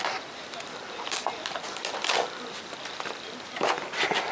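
Paper plans and clear packing tape being peeled off a foam model jet by hand: short, scattered crinkles and rustles with light taps.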